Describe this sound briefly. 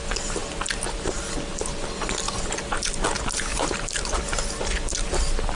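Close-up chewing and biting of cheese-filled dumpling balls: rapid, irregular wet mouth clicks and smacks with some crunch, under a faint steady hum.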